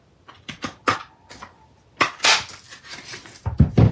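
A handheld Stampin' Up! heart-shaped paper punch pressed down through cardstock and a post-it note, giving one loud sharp snap about two and a half seconds in, after a few lighter clicks of handling. Near the end comes a dull knock as the punch is set down on the table.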